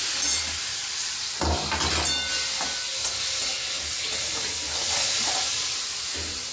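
Chopped onions sizzling in hot oil in a metal kadai while a metal spatula stirs them, scraping and knocking against the pan, with a burst of clatter about one to two seconds in.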